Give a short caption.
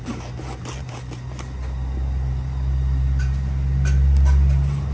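Irregular sharp taps of a large kitchen knife cutting through trout fillet onto a plastic cutting board.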